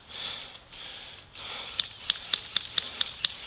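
Footsteps swishing through tall grass. About halfway in, a steady run of sharp clicks starts, about four a second, and these are the loudest sounds.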